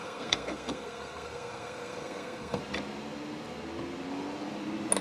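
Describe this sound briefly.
Metal clinks and knocks as a Ford 3G alternator's rear housing is fitted back over the rotor bearing and its bolts are handled. They come in scattered clusters.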